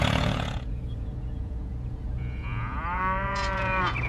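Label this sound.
cow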